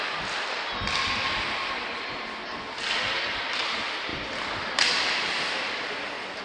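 Ice hockey skates scraping and carving across the ice, with stick and puck clacks. A sharp hit about five seconds in trails off through the rink.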